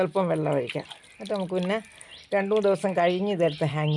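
Speech only: a woman talking in several short phrases.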